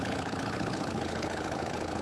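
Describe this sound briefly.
Air-cooled motorcycle engine with exposed valve springs running loudly and steadily.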